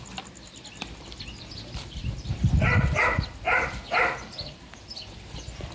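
Four short pitched animal calls in two quick pairs, about a second apart, over quiet outdoor background.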